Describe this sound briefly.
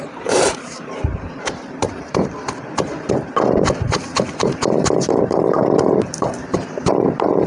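A long wooden pestle pounding wet tamarind-pickle and green-chilli paste in a stone mortar.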